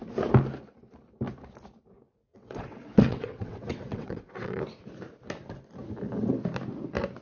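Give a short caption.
Cardboard toy box being handled and opened by hand: repeated tearing, scraping and rustling of cardboard, with short knocks as the box is turned and set on the table.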